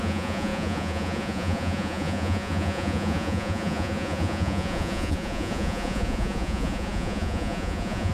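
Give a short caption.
Heavy diesel engines of asphalt paving machinery running steadily.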